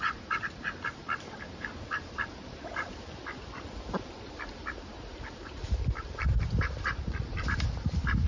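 A group of domestic ducks quacking in quick runs of short, soft calls, about three or four a second, thinning out in the middle. A low rumble joins them from about five and a half seconds in.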